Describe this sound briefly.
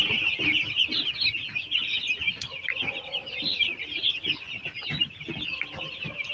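A large flock of six-day-old poultry chicks peeping continuously, a dense high-pitched chorus of overlapping chirps.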